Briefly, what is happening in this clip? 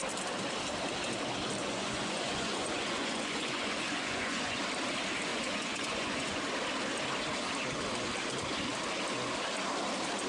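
Miniature railway train running along the track, heard from on board a ride-on passenger car: a steady rolling noise of the wheels on the rails.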